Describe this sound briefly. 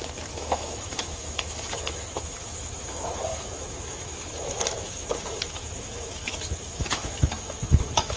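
Metal spatula scraping thick, sticky carrot burfi mixture out of a metal pan into a tray, with metal rubbing on metal.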